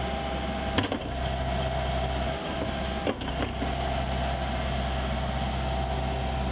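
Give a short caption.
Yanmar four-cylinder diesel engine of a Takeuchi TL150 tracked skid steer running steadily.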